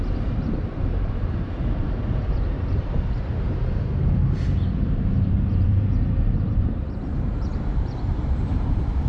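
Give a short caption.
Low rumbling vehicle-engine noise.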